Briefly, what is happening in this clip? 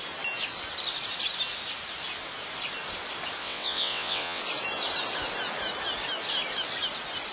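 Wind chimes ringing over a steady outdoor ambience, with a few louder chime strikes standing out.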